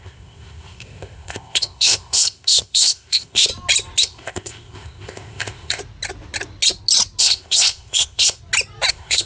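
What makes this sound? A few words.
baby monkey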